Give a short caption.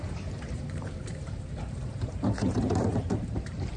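Steady low rumble of wind on the microphone.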